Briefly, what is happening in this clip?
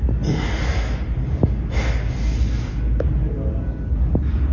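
A person breathing hard.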